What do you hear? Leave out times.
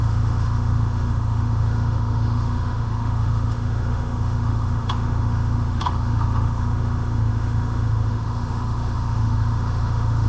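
Opel Frontera 2.0i's four-cylinder petrol engine idling with a steady hum.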